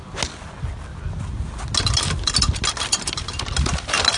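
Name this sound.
golf club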